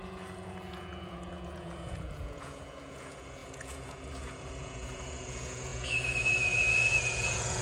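Homemade twin-engine light aircraft's engines droning as it comes in to land, the engine note dropping a little over one and a half seconds in and growing louder as the plane nears. A short high-pitched whistle sounds about five and a half seconds in.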